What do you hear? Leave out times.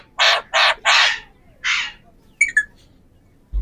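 Alexandrine parakeets (Pahari parrots) giving loud, harsh screeching calls in runs of short squawks separated by brief pauses.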